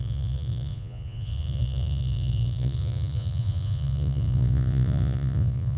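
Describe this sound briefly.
Diesel-electric locomotive of the State Railway of Thailand (No. 4007) pulling a passenger train into a station, its engine running with a steady low rumble as it approaches.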